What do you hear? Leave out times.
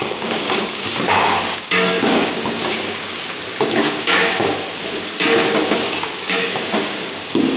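Sliced onions sizzling in hot oil in a large aluminium pot.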